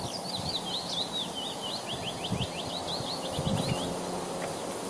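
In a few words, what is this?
bird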